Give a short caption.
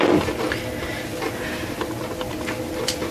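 Handling sounds from hot-glue crafting on a wooden board: a few sharp knocks and taps.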